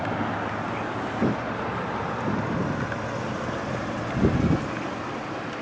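Steady street traffic noise, a continuous hiss of cars on the road, with a soft low thump about one and a half seconds in and another about four and a half seconds in.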